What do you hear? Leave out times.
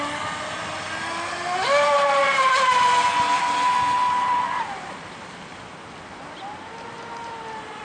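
Feilun FT011 RC speedboat's brushless motor whining as the boat runs flat out across the water, the pitch rising and falling with the throttle.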